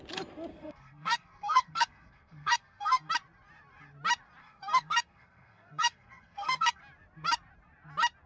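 Canada goose honks, short loud calls repeated about twice a second, often in quick pairs.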